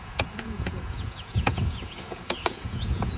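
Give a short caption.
Small birds chirping in short rising and falling notes over a low, uneven rumble, with several sharp clicks scattered through.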